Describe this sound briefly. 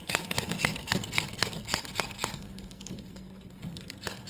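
Airsoft rifles firing rapid full-auto bursts.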